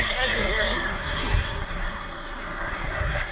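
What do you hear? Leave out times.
Wind rumbling and gusting on the microphone over a steady hiss, with the faint, rising and falling whine of a small RC motorcycle's motor as it rides through loose dirt.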